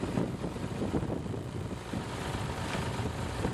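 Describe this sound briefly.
An engine running steadily, with rough rumbling noise underneath.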